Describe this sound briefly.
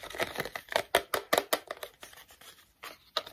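Rapid finger tapping on a small retail package held close to the microphone, in quick runs of clicks broken by stretches of dense scratching and rubbing on its surface.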